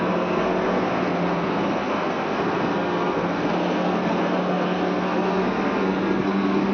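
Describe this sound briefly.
Heavy diesel truck engines pulling hard on a very heavy load as a long multi-axle modular trailer rolls slowly past, tyres rumbling on the road.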